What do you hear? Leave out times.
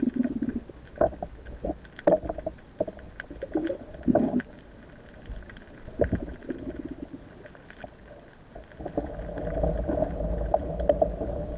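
Muffled underwater sound through a camera's waterproof housing as a freediver moves with a speargun.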